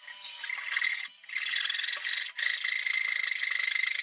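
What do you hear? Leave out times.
A tool working wood, with a high squealing edge, running in several long stretches with short pauses.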